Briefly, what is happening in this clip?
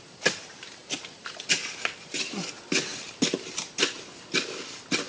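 A wooden-handled digging tool striking and scraping into a hard dirt bank.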